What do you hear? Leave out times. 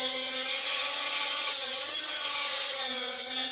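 Makita 18-volt die grinder with a 3-inch metal cut-off wheel starts up and grinds through a hardened padlock shackle: a loud, steady high whine over a harsh cutting hiss, its pitch wavering under load.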